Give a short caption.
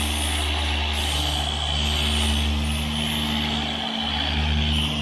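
Power sander with 80-grit paper running steadily over steel body panels of a 1972 Chevy Nova.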